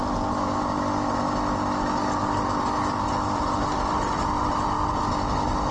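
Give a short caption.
Kawasaki KX100 two-stroke dirt bike engine running at low revs.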